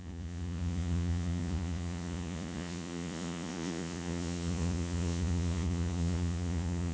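Street ambience dominated by an irregular low rumble of wind buffeting the camera microphone. A sharp click comes right at the start.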